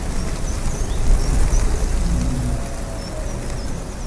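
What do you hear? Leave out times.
Hissing ambient soundscape with scattered faint short tones.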